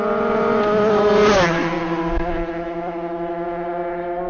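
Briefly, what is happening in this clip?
Shifter kart two-stroke engines at speed passing by.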